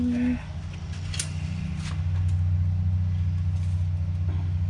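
Lawn mower engine running steadily some way off, growing louder about two seconds in. A person's hummed note ends about half a second in, and there is one sharp click.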